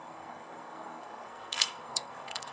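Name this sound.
background noise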